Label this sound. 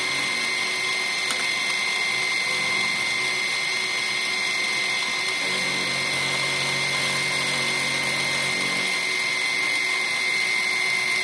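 milling machine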